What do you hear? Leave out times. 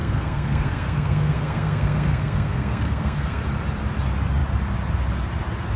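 Steady low rumble of road traffic, its engine hum shifting slowly, with a few short bird chirps.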